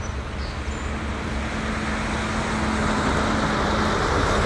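Two CSX diesel locomotives approaching slowly, their engines running with a low rumble and a steady hum, growing gradually louder.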